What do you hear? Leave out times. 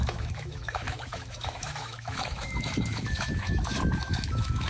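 Water splashing and sloshing in a shallow inflatable paddling pool as a small child steps and stamps about in it, with irregular small splashes throughout.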